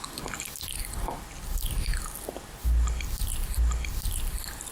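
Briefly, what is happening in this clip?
ASMR mouth sounds made close to a microphone: many small wet lip and tongue clicks, scattered irregularly, with a few soft low thumps.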